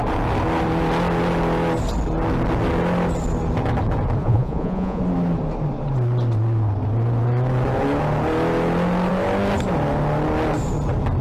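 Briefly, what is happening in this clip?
Race-prepared Mini John Cooper Works Coupe's turbocharged four-cylinder engine heard loud from inside the cabin at racing speed, its pitch climbing and dropping back in steps as it shifts up through the gears.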